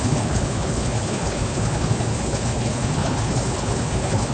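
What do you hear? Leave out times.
Combine harvester running steadily at work, a constant loud engine drone.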